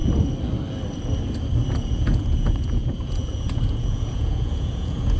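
Bicycle tyres rolling over the planks of a wooden boardwalk: a steady low rumble with scattered clicks and knocks as the wheels cross the boards.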